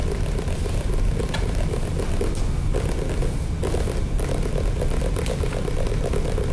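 Fingers drumming fast on a book held in the lap: a quick, faint patter of soft taps that grows denser in the second half.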